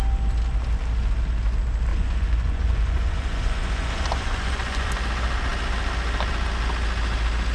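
Car driving slowly on a gravel track, heard from its open side window: a steady low rumble of wind on the microphone, engine and tyres on gravel, with a few sharp ticks of stones partway through.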